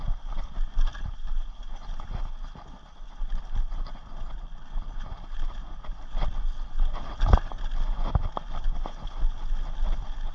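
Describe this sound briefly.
Rocky Mountain Thunderbolt mountain bike rattling over a bumpy forest trail at speed, with many irregular knocks and clatters as the wheels hit roots and bumps. A steady high hum runs underneath.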